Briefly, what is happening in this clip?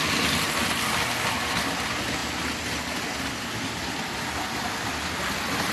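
Lionel tinplate toy trains running on metal track: a steady rumble and rattle of wheels and motors that swells louder several times as trains pass close by.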